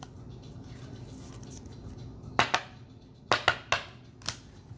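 Foil trading-card pack wrappers crackling as they are handled, with a cluster of sharp crinkles about halfway through.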